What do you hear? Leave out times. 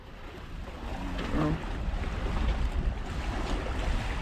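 Wind buffeting the microphone over the wash of the sea around a fishing boat.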